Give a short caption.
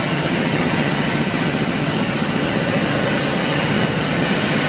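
Worthington OF5S-2 reciprocating natural gas compressors running steadily in a compressor station: a loud, even industrial din with a steady low hum under a strong hiss, unchanging throughout.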